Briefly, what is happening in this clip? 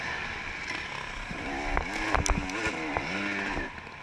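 Off-road dirt bike engine heard from a GoPro worn by the rider, revving up in several long climbs and cutting off sharply between them as the bike accelerates and shuts off along a rough trail. Rattles and knocks from the bike come through.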